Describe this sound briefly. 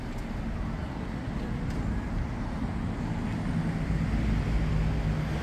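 Street traffic: cars and other vehicles running steadily past.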